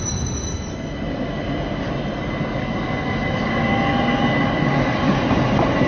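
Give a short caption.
Electric passenger trains moving through a station: rumbling wheel-on-rail noise under a steady electric whine.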